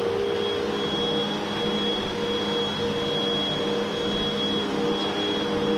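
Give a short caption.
Hoover WindTunnel upright vacuum cleaner running steadily on carpet with a high whine, sucking up a pile of hair and lint.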